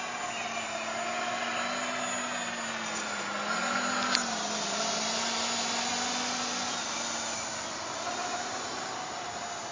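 Scarab 660 quadcopter's electric motors and propellers whining in flight, the pitch drifting up and down as the throttle changes, loudest about halfway through. A single sharp click sounds near the middle.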